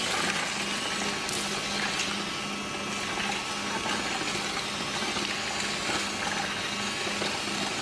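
Steady mechanical noise with a low hum that pulses evenly a few times a second.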